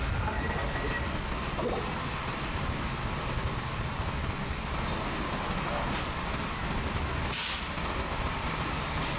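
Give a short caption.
Diesel engine of an Isuzu slide-on transport truck running as the truck creeps forward.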